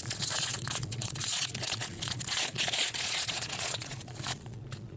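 Plastic trading-card pack wrapper crinkling and crumpling under gloved hands, a dense crackle that stops about four and a half seconds in, with a few faint clicks after.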